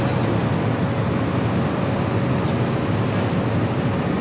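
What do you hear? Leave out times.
Boeing 777X's GE9X turbofan engines running with a loud, steady jet roar as the airliner moves along the runway.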